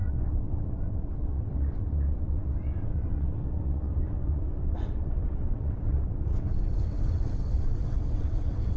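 Steady low rumble of wind on the microphone, with a cat meowing faintly a few times, near the start and again about two and a half seconds in.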